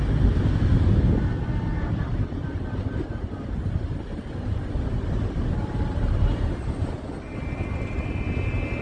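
Freight train rumbling past, loud at first and dropping away about a second in, leaving a steadier, lower rumble of passing traffic. Near the end a thin high steady tone sounds for about two seconds.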